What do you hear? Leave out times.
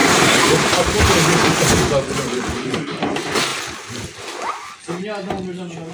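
Plastic tarpaulin rustling and crinkling as a wrapped bundle is handled and loaded into a van.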